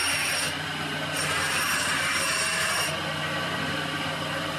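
Old bench grinder grinding a small metal workpiece against its wheel in two passes, a short one and then one of nearly two seconds, after which the grinder motor runs on alone with a steady hum.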